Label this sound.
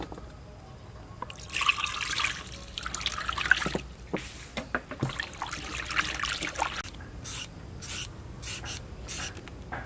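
food preparation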